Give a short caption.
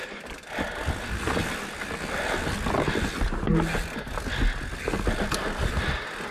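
Mountain bike rolling over a rough, muddy dirt double track: tyre noise on dirt with irregular clunks and rattles from the bike jolting over bumps.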